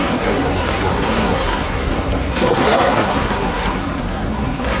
Sec., Zhongzheng Rd., Tamsui Dist.新北市 - the river sound
The sound of the river, traffic sound, Small pier
Zoom H2n MS+XY +Spatial audio
New Taipei City, Taiwan, 24 August 2016, ~18:00